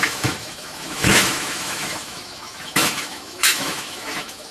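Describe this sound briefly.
Water swishing and splashing during household cleaning.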